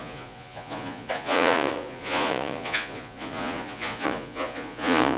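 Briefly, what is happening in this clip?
Steel drum of a clothes dryer being tugged and shifted inside its cabinet: several long metal-on-metal scrapes and rubs with knocks in between. The drum will not slide out, still held by its drive belt.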